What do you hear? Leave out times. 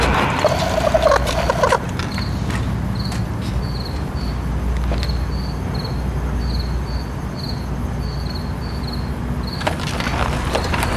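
Crickets chirping in short high pulses, repeating unevenly over a steady low hum.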